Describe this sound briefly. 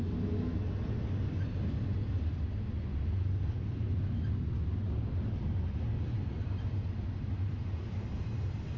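Double-stack intermodal well cars rolling past close by: a steady, loud low rumble of steel wheels on rail, with faint whining tones that come and go and a few clanks.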